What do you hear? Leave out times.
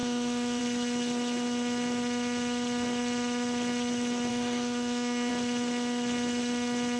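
A steady, unchanging hum: one pitched tone with evenly spaced overtones, holding the same pitch and level throughout.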